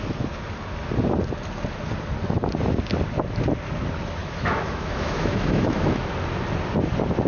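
Wind buffeting the microphone: a steady low rumble with irregular gusting surges.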